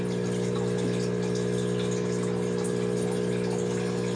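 Aquarium pump running with a steady hum, over the constant hiss and bubbling of aerated tank water.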